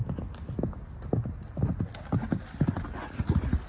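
A horse's hooves thudding on a dirt forest path as it comes up close, in irregular footfalls several a second.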